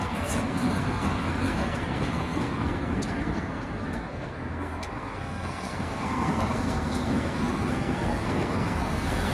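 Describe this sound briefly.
Road traffic.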